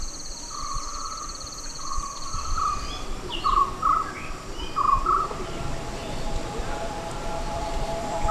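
Birds calling with repeated short whistled chirps, over a high, steady insect trill that cuts off about a third of the way in.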